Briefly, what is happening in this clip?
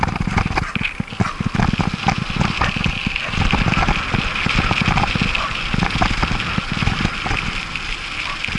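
Bicycle rolling over a rough, rutted dirt road: tyres crunching on the loose surface and a constant run of knocks and rattles from the bike and camera mount jolting over bumps, over a low rumble.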